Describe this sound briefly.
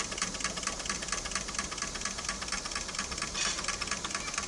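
Wilesco D10 toy steam engine running, its small oscillating cylinder chuffing in a fast, even ticking rhythm.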